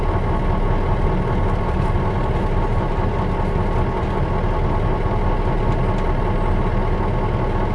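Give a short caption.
2002 Mitsubishi Fuso Aero Bus KL-MS86MP's diesel engine idling steadily, at an even, unchanging pitch.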